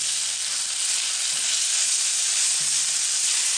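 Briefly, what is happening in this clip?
Chicken breasts sizzling on a hot flat-top griddle as they are turned over with tongs.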